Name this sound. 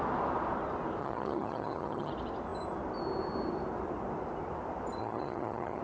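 airplane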